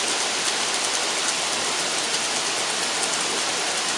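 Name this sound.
rain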